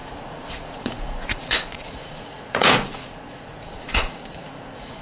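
Plastic felt-tip markers being handled: a few sharp clicks and taps, the loudest about one and a half, two and a half and four seconds in, as the orange jumbo marker is put away and a pink one picked up.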